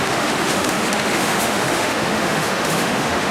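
Steady rushing of the McCloud River's flowing water, with a scattering of faint, short high ticks through the middle.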